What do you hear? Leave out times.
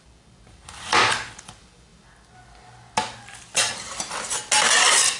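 Two steel ice cream roll spatulas working on a stainless-steel cold plate: a few separate clacks as they chop red dragon fruit.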